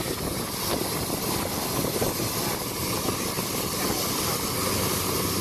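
Boat engine running steadily under way, a continuous low drone with the rush of wind and water over it.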